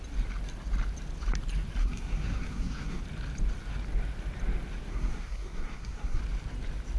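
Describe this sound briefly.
Hoofbeats of a racehorse galloping on a dirt track, drumming in a steady rhythm, heard from the saddle with a constant low wind rumble on the microphone.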